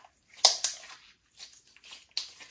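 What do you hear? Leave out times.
Slime being squished and kneaded by hand, giving a string of short sticky clicks and pops.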